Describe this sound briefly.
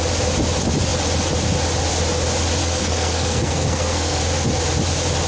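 Tractor-driven multicrop thresher (mini combine) running steadily while threshing soybean plants: a constant low hum from the tractor engine and threshing drum, with a dense rushing noise over it.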